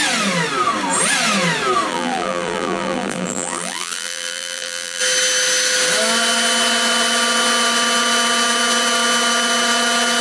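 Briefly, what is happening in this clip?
Electric motors of a radio-controlled model hydroplane run on the bench. The whine climbs in steps to a held pitch.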